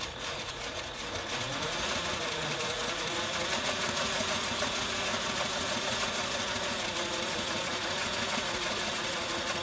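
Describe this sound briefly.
Juki DDL-8700 industrial single-needle lockstitch sewing machine running steadily at speed, stitching through vinyl strips.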